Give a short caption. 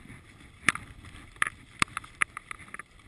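Skis sliding over packed snow, a steady low rumble and hiss, broken by many irregular sharp clicks and knocks.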